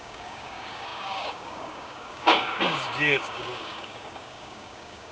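Two cars colliding at an intersection: one sharp crunch of impact a little under two and a half seconds in, followed at once by a short startled exclamation from inside the recording car.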